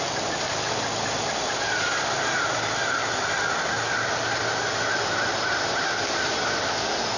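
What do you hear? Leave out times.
Woodland outdoor ambience.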